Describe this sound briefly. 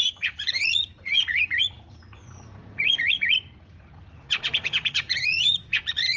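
Oriental magpie-robin (kacer) singing loudly.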